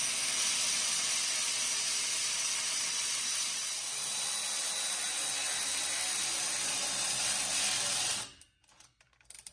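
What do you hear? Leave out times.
Tools clinking and knocking on engine parts.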